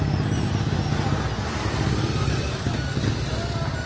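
Steady low rumble of motor traffic, an engine running close by.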